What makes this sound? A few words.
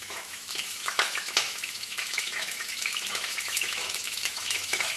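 frying garlic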